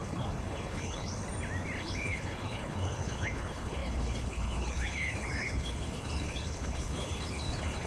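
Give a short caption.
Outdoor ambience of small birds chirping on and off over a steady low hiss.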